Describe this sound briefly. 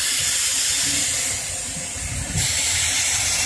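Small steam locomotive No. 1919 hissing steam in long bursts as it moves slowly.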